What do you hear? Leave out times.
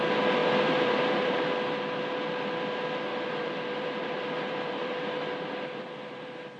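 Observation tower's caged lift running.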